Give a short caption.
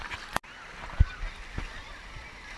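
Choppy pool water sloshing and splashing against an action camera held at the surface.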